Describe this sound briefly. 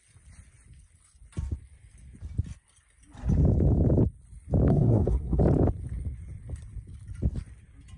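A team of two Belgian mules pulling a walking plow through garden soil: harness, chains and plow rattling, and hooves on the ground.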